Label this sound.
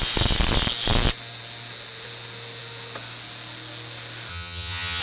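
drilling machine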